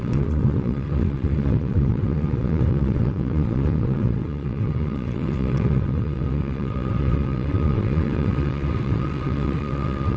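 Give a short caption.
Airbus A319 corporate jet's twin turbofan engines running at taxi power.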